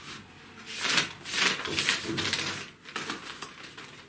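Paper pages of a spiral-bound notebook rustling as they are handled and flipped, in several quick rustles, most of them between about one and three seconds in.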